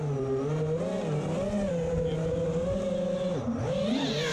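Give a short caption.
FPV quadcopter's brushless motors and propellers whining, the pitch sliding up and down again and again with the throttle.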